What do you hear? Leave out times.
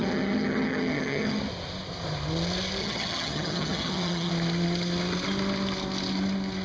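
Small 1400cc-class rally cars driven hard on a gravel forest stage, one clip after another. The engines rev high, the pitch climbing and dropping sharply at each gear change, and the tyres scrabble on loose gravel.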